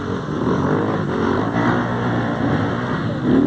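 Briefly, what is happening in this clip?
Enduro motorcycle engine revving, rising and falling in pitch as the rider opens and closes the throttle.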